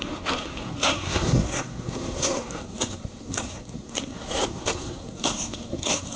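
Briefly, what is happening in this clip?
Grass stems being cut by hand with a blade close to the ground.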